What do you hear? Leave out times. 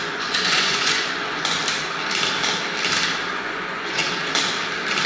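Many small colourful balls rolling and swirling around the translucent plastic funnel bowls of a marble run and dropping through the centre holes into its tubes. The result is a continuous rolling rattle, dense with small clicks.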